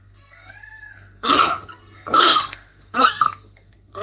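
Three short coughs, about three-quarters of a second apart, after a faint high squeak that rises and falls.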